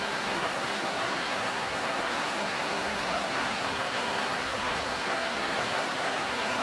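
Heavy tropical rain pouring down in a steady, dense hiss.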